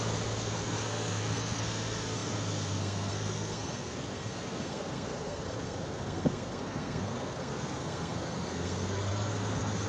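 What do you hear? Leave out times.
A motorboat engine runs with a steady low drone over the noise of wind and water.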